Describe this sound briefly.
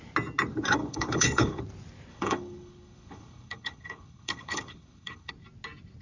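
Bulletproof adjustable drop hitch being reset: its pins are pulled and the ball mount is shifted and lowered to bring the 2-inch ball into use. Irregular metal clicks, clinks and scraping rattles come in several clusters.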